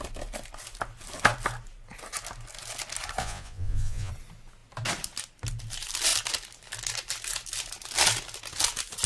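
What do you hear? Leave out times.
Plastic shrink wrap on a box of hockey cards being slit and torn off, crinkling and crackling, as the cardboard box is opened and handled.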